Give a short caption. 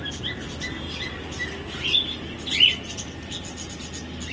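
Small birds chirping: short, high chirps scattered irregularly, over a low steady background rumble.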